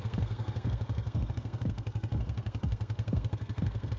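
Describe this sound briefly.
Honda CG125's freshly restored single-cylinder four-stroke engine idling steadily with an even beat.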